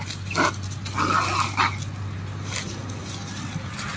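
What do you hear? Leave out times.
A few short, sharp animal calls.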